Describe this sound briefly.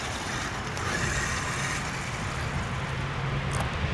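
Traxxas X-Maxx electric RC monster truck driving over grass and gravel some way off: a steady, unbroken running noise from its motor and tyres.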